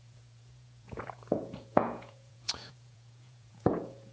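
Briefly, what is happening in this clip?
Handling noises on a wooden workbench.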